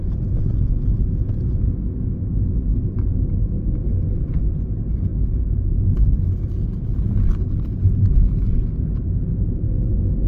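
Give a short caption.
Car driving along an asphalt road, heard from inside the cabin: a steady low rumble of tyres and engine.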